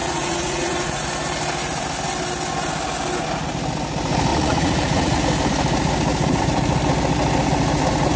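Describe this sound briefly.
Homemade bandsaw sawmill running with a steady mechanical drone as the blade saws through timber boards.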